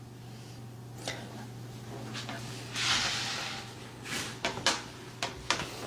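Clicks and knocks from a hand-held shower head and its chrome fittings being handled, with one short rough scraping noise just past the middle, the loudest sound. A steady low hum runs underneath.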